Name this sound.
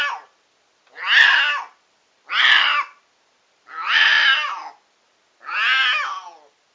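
cat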